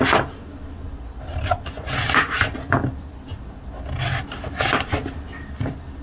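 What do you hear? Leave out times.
Knife slicing a peeled zucchini into rounds on a plastic cutting board.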